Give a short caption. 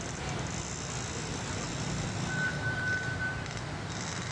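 Motorcycles and a car driving through shallow floodwater on a road.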